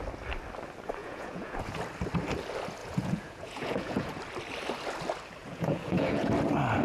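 Scattered light knocks and rustling of gear being handled around a fishing kayak, with a louder stretch of rubbing and rustling near the end.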